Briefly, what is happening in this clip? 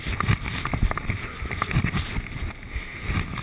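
Giant Trance 1 full-suspension mountain bike ridden over a bumpy grass and dirt trail: a steady rumble of tyres and wind with frequent knocks and rattles as the bike hits bumps.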